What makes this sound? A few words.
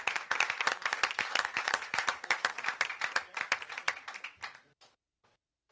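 applause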